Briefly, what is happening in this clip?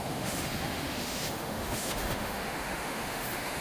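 River rapids rushing steadily over shallow rock ledges.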